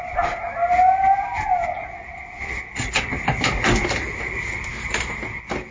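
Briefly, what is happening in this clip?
A coyote howling.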